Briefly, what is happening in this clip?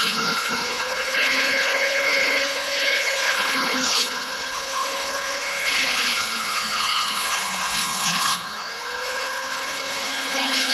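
Makita N1900B 82 mm electric hand planer running and cutting wood in repeated passes.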